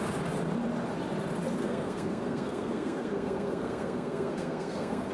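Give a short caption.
Electric tram running, heard from inside the car: a steady rumble of wheels on rails with a motor hum.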